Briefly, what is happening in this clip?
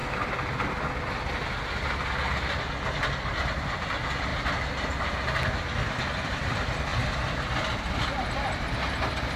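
Dewatering vibrating screens running under load, shaken by twin vibration motors: a loud, steady mechanical din with a heavy low rumble that carries on without a break.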